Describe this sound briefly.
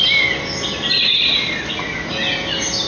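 Songbirds singing in quick, chirping and whistled phrases that come in bursts.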